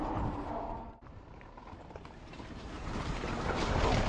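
Wind on the microphone and tyre rumble from a Himiway Zebra fat-tire e-bike riding along a road. The sound cuts off abruptly a little over a second in, comes back quieter and builds up again as the bike rolls through grass.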